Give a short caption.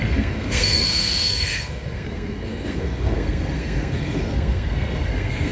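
Container freight train's wagons rolling past at speed: a steady low rumble of wheels on rail. Brief high wheel squeals and hisses come several times.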